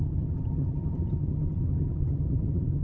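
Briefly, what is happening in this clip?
Airbus A321neo's CFM LEAP-1A engines spooling up to takeoff thrust, heard inside the cabin.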